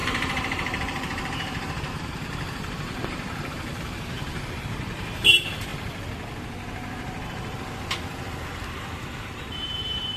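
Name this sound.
street traffic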